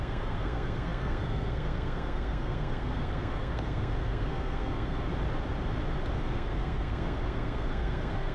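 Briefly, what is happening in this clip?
Steady in-flight cockpit noise of a Boeing 787-8 at high altitude.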